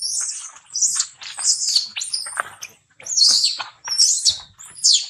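Baby monkey screaming in distress while a young monkey drags it over the stones: a rapid string of shrill, falling squeals, about one every half second, that stops shortly before the end.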